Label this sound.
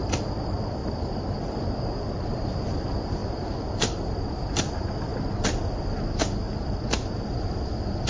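wind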